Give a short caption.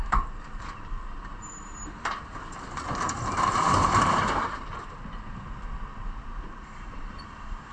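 A bin lorry's rear lift tipping a steel four-wheeled commercial waste bin into the hopper, over the lorry's engine running. Clanks and knocks come from the bin and lift mechanism, with two longer rushes of noise as the lift works and the rubbish empties.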